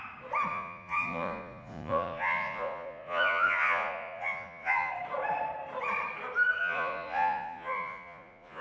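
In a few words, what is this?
dog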